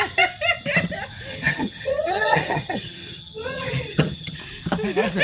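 Voices talking and laughing.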